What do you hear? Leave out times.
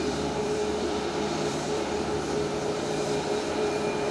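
Boeing 737 MAX's CFM LEAP-1B turbofan engines running at low taxi power as the airliner rolls along the runway.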